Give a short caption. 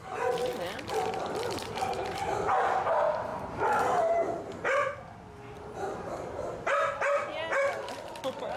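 Dogs in shelter kennels barking, yipping and whining almost without pause, several voices overlapping.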